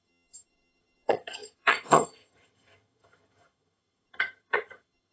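Wooden hand screw clamp parts being handled, knocking and clinking against each other and the bench: a quick run of about five knocks a second in, then two more near the end.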